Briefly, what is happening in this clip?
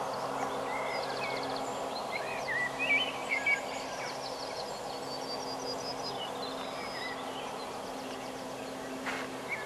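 Small wild birds chirping and singing in short bouts over a steady low background hum.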